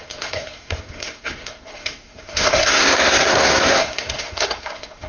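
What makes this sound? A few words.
toy blaster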